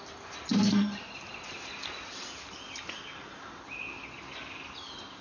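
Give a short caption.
Metal lid of a small black smoker being taken off.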